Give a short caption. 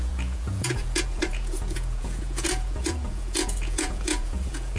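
About a dozen irregular sharp clicks and light taps over a low steady hum, from tools and parts being handled on a workbench during a repair.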